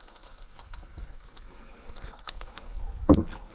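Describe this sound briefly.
Water splashing and sloshing in a ditch.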